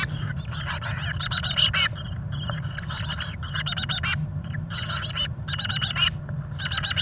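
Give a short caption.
Chickadee nestlings begging for food inside a wooden nest box.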